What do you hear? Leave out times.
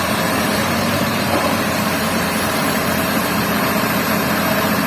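Diesel engine of a Komatsu hydraulic excavator running steadily while it digs, a constant even hum with no distinct knocks.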